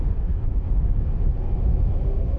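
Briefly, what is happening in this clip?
Yamaha FZ1 inline-four motorcycle engine running at a steady cruise, under heavy wind rush on the microphone.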